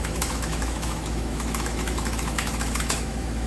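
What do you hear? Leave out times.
Typing on a Skyloong GK68XS 68% mechanical keyboard with stock Gateron Red linear switches and XDA keycaps: a run of irregular key clacks. A steady low hum sits underneath.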